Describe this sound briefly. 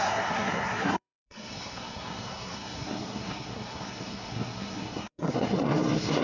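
John Deere S780i tracked combine harvester running as it cuts wheat.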